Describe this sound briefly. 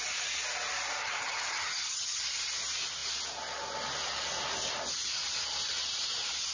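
Dry ice blaster firing CO2 pellets in a compressed-air stream at a truck's chassis and suspension underside: a steady, loud hiss that swells and dips a little, stripping grime as prep for paint and undercoating.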